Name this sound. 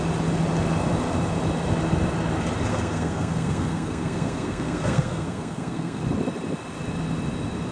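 motorboat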